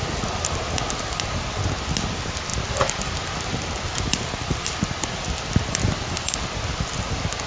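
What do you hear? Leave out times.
Wood fire crackling.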